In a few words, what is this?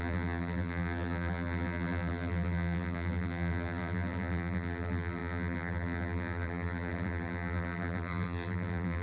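vehicle interior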